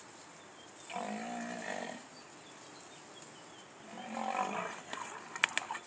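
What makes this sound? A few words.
rhinoceros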